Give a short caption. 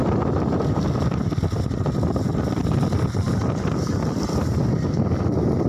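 Steady wind rushing over the microphone from a moving vehicle's open window, over the low rumble of the vehicle driving.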